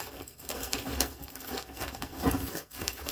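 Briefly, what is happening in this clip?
Rummaging and rustling with irregular crinkles and small knocks, as bottles are handled and pulled out of a bag.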